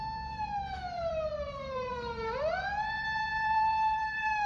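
Japanese police patrol car siren wailing: the pitch rises quickly, holds for about two seconds, then slides slowly down, twice over, getting louder as the car approaches.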